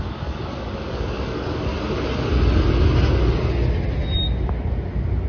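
Chevrolet box-body fire canteen truck driving past at low speed: engine and tyre noise that swells to its loudest about halfway through, with a deep rumble and no siren.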